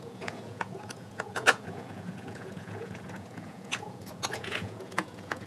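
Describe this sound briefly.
Hand screwdriver driving small screws into the plastic frame of a JBL Pulse Bluetooth speaker: scattered small clicks and taps of the tool and plastic parts being handled, with a few sharper clicks.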